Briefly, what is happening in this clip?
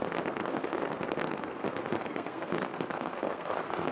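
Fireworks firing continuously: a dense, unbroken crackle of many small rapid reports at a steady level.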